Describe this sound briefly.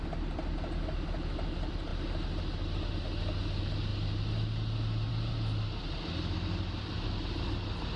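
Toyota Land Cruiser 4x4's engine running steadily as the vehicle drives slowly over a soft sand track and pulls up close. Its low note swells slightly.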